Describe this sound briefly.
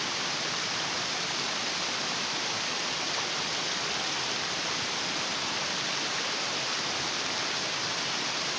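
Stream water cascading over sloping rock and between boulders: a steady rushing hiss with no breaks.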